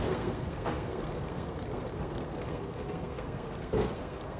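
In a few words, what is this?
railbus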